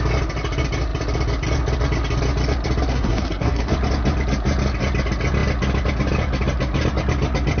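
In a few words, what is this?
outboard motor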